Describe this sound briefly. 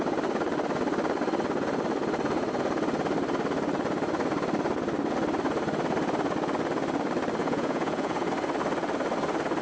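Helicopter rotor and engine noise heard from on board: a steady, dense, fluttering drone.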